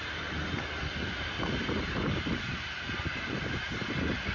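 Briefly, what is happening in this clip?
Steady low rumble of a fishing trawler's engine with wind gusting on the microphone.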